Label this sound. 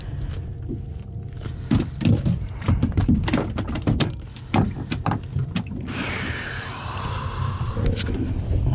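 boat deck handling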